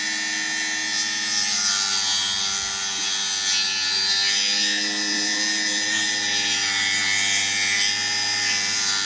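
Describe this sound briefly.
Milwaukee M18 FUEL 9-inch brushless cordless cut-off saw spinning up with a rising whine.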